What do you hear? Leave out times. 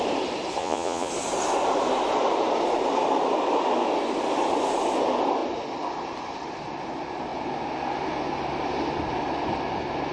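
Electric-hauled freight train of open wagons approaching and passing close by, its wheels rumbling and clattering over the rails, with a few brief high wheel squeals.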